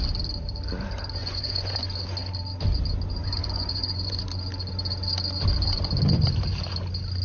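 Insects droning steadily at a high pitch, with a slight pulsing, over a faint low rumble.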